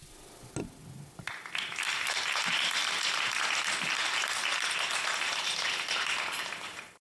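Audience applauding: a single sharp knock about half a second in, then clapping that starts about a second in and holds for some five seconds before cutting off suddenly.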